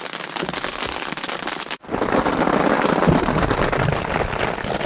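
Heavy rain and hail falling on the fabric of a pop-up ground blind, a dense patter of many small hits. It drops out for an instant about two seconds in and comes back louder.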